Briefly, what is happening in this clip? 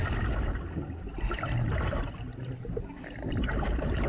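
A scuba diver breathing slowly through a full-face mask's regulator.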